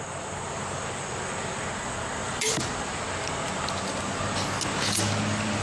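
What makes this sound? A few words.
crossbow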